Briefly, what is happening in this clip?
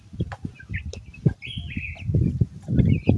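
Flock of young chickens peeping and cheeping in many short high calls while pecking at a plastic feed dish, with frequent sharp pecking taps.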